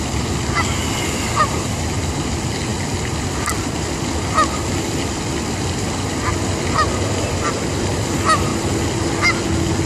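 Geese honking, single short calls repeating every second or so over a steady background hiss.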